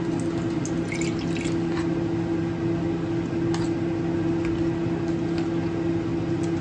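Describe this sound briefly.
Oden and its broth poured from a plastic tub into a ceramic bowl, with liquid splashing and dripping.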